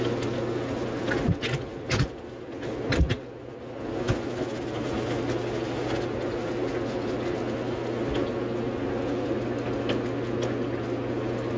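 A steady motor hum, with a few short knocks about one and a half to three and a half seconds in.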